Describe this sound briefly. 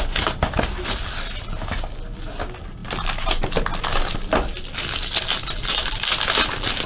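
Plastic wrapping on a sealed trading-card box crinkling and tearing as it is unwrapped by hand.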